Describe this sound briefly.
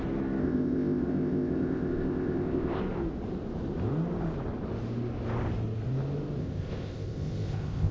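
Yamaha WaveRunner engine, fitted with a Riva Power Intake, running under way with wind and water noise.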